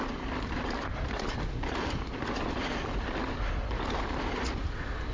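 Mountain bike rolling fast down a rough dirt trail: steady tyre and wind rush on the microphone with a strong low rumble, broken by frequent short knocks and rattles from the bike over roots and rocks.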